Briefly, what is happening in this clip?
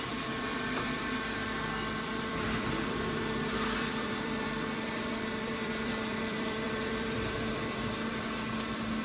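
Hydraulic scrap metal baler's power unit running steadily: a constant machine hum with a held low tone.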